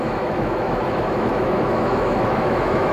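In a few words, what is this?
rocket engine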